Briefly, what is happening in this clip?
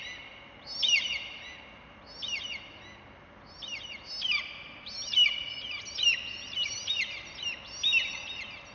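Eagle calling.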